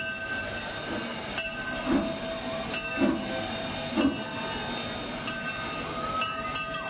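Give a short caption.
Steam locomotive standing with steam hissing steadily, with short high tones repeating through the hiss.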